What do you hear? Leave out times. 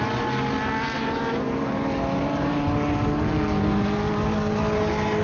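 Several small saloon race cars running on a dirt speedway track, engines overlapping and rising and falling in pitch again and again as drivers accelerate and lift off round the laps.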